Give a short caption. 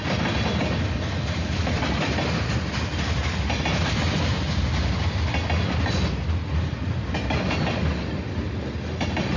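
Freight train's tank cars and covered hoppers rolling past: a steady rumble of steel wheels on rail with repeated clickety-clack.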